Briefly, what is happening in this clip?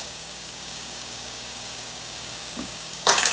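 Ground beef and vegetables sizzling steadily in a skillet.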